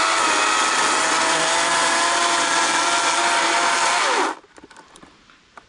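EGO cordless electric chainsaw running at full speed, cutting through a branch with a steady whine. The motor cuts out and winds down about four and a half seconds in.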